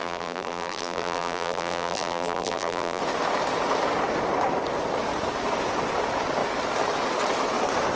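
Steady road and wind noise of a vehicle driving along a forest road, with a few faint clicks.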